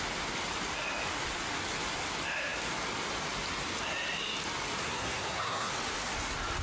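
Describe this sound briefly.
Heavy rain pouring onto wet asphalt and parked cars, a steady hiss of falling rain.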